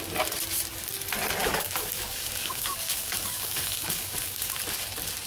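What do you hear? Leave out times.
Plastic spatula scraping and clicking against a nonstick frying pan as fried rice is stirred and turned over, with a frying hiss underneath. The clicks come irregularly.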